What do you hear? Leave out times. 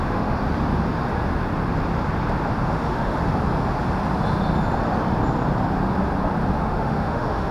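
Steady road traffic noise from cars and taxis on a busy multi-lane road.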